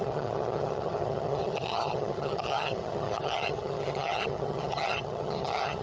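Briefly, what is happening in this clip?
Knife slicing through a crisp red bell pepper onto a wooden cutting board.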